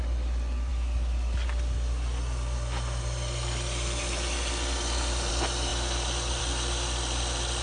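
Electric jacuzzi pump switching on the moment it is plugged in and running with a steady low hum as it pumps rain water from the tank on its first run. A hiss builds over the hum after a few seconds.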